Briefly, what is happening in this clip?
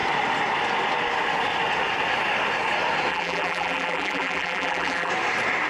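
O gauge model Norfolk and Western steam locomotive and passenger cars rolling along three-rail track, a steady running clatter of wheels over the rails, over a constant background din.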